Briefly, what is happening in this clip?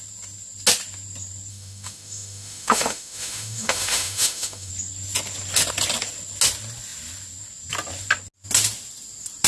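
Chopping.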